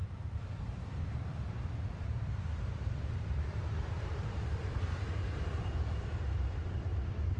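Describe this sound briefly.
Jet engines of an Avianca Cargo widebody freighter running close by on the ground.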